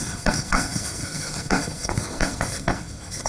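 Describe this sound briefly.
Chalk tapping and scratching on a blackboard as words are written: a string of about nine sharp, separate taps.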